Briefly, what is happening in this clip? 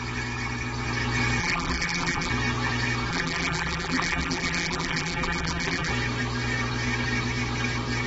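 Hang-on-back aquarium filter running: water trickling steadily with a low, constant motor hum.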